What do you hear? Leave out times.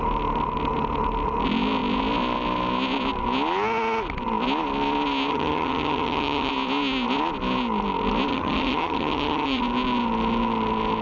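Motocross dirt bike engine heard from on the bike, revving up and down over and over as the rider accelerates and backs off around a dirt track, with a steady high whine underneath.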